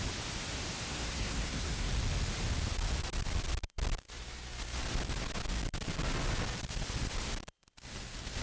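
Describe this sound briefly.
Steady static hiss from a 5.8 GHz analog FPV video receiver's audio channel.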